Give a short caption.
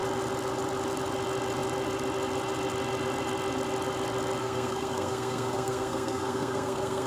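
Knee mill's spindle running at steady speed with a constant mid-pitched tone while a tiny #76 drill bit is hand-fed through a sensitive drill chuck.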